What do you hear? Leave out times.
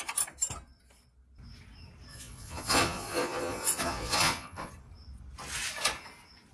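A rusty pressed-steel toy dump truck handled on a workbench: three spells of metal scraping and rattling with sharp clicks, separated by short quiet gaps.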